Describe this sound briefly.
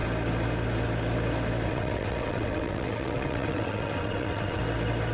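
Kawasaki Z900's inline-four engine running at a steady, unchanging speed. Fainter tones rise and fall slowly above it.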